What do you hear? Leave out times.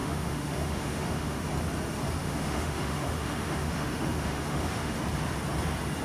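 Meccanotecnica Aster 180 book thread-sewing machine running steadily, a continuous mechanical clatter as it feeds and sews folded signatures.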